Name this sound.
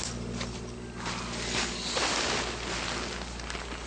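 fabric rustling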